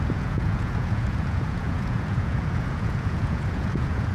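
Steady light rain and wind, the wind a low rumble underneath, with a few single drops tapping now and then.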